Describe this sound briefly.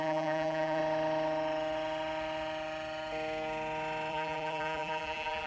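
Andis ProFoil Lithium 17150 foil shaver's rotary motor switching on and running steadily.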